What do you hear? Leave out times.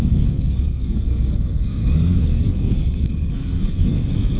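Dual-sport motorcycle's engine running steadily as it rides along a sandy trail, heard from a camera mounted on the bike, with wind buffeting the microphone.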